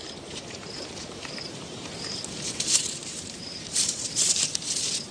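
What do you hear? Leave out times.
Forest ambience.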